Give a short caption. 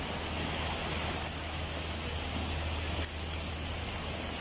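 Steady rush of splashing water from a large indoor fountain and stepped cascade, over a low steady hum.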